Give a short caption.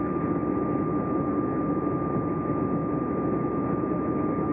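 Steady in-flight cabin noise of an Airbus A320 heard from a window seat: an even rush of engine and airflow, with a thin, steady high whine running through it.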